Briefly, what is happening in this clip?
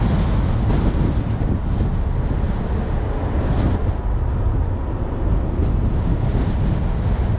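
Car driving at speed: a steady low rumble of road and wind noise, with wind buffeting the microphone.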